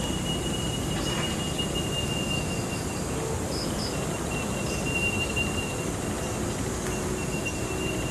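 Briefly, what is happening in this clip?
Steady low background rumble.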